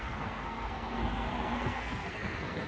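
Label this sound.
traffic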